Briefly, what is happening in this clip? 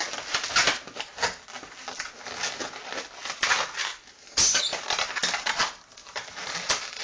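Inflated 260 latex modelling balloons being twisted and handled.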